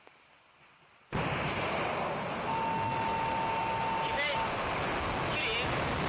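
Long March 5 rocket engines at liftoff: loud, dense rumbling noise that cuts in suddenly about a second in and holds steady, with a brief steady beep in the middle.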